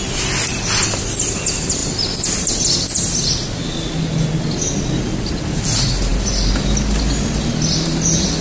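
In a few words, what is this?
bird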